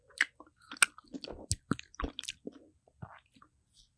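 Close-miked biting and chewing of an Okdongja ice cream bar: sharp cracks as teeth break the hard chocolate layer under the white milk coating, with wet chewing and mouth sounds between. The loudest crack comes about a second in.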